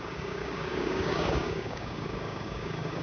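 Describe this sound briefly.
Motorcycle engine running steadily as the bike rides along.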